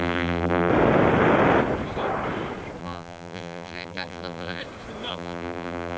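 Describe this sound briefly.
Wind rushing and buffeting over an action camera's microphone in flight on a tandem paraglider, rising and falling.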